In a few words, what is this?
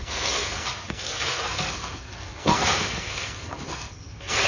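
clatter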